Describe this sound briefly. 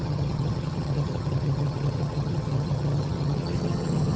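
A Caterpillar C13 ACERT diesel engine in a city transit bus, heard from the rear seats inside the cabin as the bus drives.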